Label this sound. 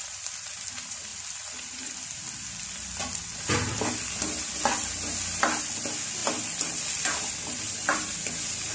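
frying food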